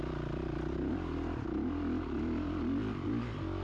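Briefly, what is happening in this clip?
Motocross motorcycle engine idling with an even pulse.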